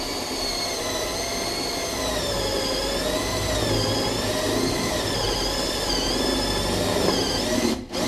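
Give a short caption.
Einhell TE-CD 12 Li 12-volt cordless drill driver drilling a 6 mm hole through a 2 mm-thick metal tube, its motor whine wavering in pitch as the bit cuts. The drill stops and restarts several times.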